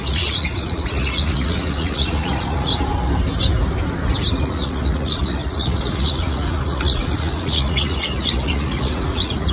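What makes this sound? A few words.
bird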